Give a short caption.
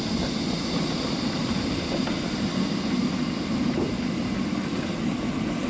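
Miniature live-steam train running along a ridable track: a steady rumble of small wheels on rail with quick regular clicking over the rail joints.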